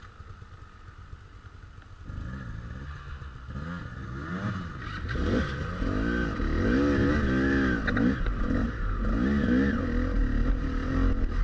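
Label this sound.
motorcycle engine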